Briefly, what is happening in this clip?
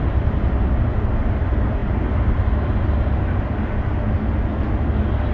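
Steady low rumble inside a cable car gondola travelling along its cable, with air noise around the cabin.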